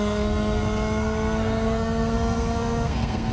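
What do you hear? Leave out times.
Yamaha R6 inline-four engine and drivetrain under way, heard close to the chain. The revs climb and drop back through several quick upshifts.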